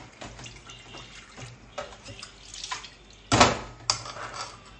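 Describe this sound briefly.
Tap water running into a stainless steel sink as a nonstick pot is rinsed, with sharp clanks of the pot and a metal mesh sieve against the sink.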